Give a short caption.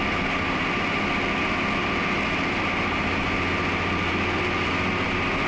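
The Cummins ISMe-335 10.8-litre inline-six diesel of a Transbus Trident III double-decker bus, running at a steady, unchanging speed with no revving.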